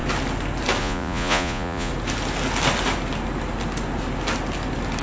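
Clear plastic bag crinkling and rustling in a run of irregular crackles as it is worked up and off a freshly potted palm seedling.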